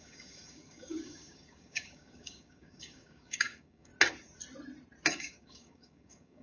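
A metal spoon and fork clink and scrape against a plate several times, with the sharpest clinks about four and five seconds in. There are eating mouth sounds between them.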